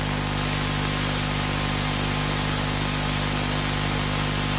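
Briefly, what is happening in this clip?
Steady hiss with a low hum underneath, unchanging throughout: background noise of the recording with no other sound.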